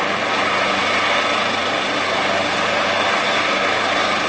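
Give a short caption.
AgustaWestland AW139 helicopter running on the ground with its main rotor turning: the twin Pratt & Whitney Canada PT6C-67C turboshaft engines give a steady turbine whine over the rotor noise.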